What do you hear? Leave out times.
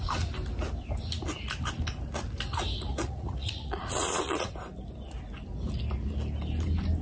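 Close-miked wet chewing and lip smacking of oily fish curry, with many small clicks and squelches from fingers working the saucy fish pieces.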